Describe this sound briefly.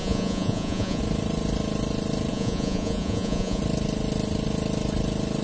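Small engine aboard an outrigger fishing boat running steadily at one constant speed, a low even drone that does not change.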